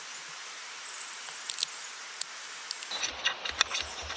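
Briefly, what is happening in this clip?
Ferrocerium rod being struck over wood shavings.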